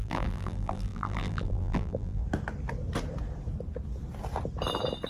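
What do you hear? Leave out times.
Footsteps crunching on gravel, faint and irregular.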